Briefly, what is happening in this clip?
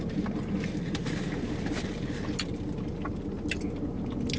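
Sipping a fountain soda through a straw and swallowing.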